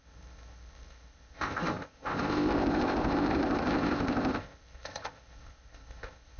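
Electric sewing machine stitching through quilted fabric and bias binding: a short burst about one and a half seconds in, a brief pause, then a steady run of a little over two seconds at a quick, even stitch rate that stops abruptly.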